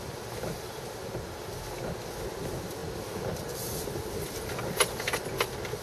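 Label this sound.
wind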